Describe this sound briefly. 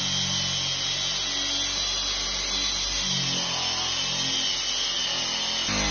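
Handheld electric car polisher running on the paintwork.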